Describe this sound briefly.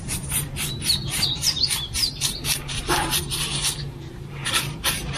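Paintbrush stroking POR-15 rust coating onto the rusty metal of a car fender, a run of short scrubbing strokes over a low steady hum.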